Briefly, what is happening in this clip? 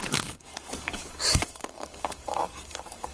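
Scattered light taps, knocks and rustles of small plastic toy figures and camera being handled over a wooden floor.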